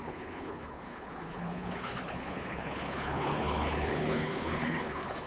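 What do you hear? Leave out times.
Small motorcycle running at low speed on a wet city street, with tyre hiss and passing traffic.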